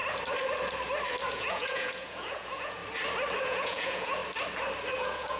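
Several dogs barking and yelping over one another in a steady run of short calls, with scattered sharp clicks between them.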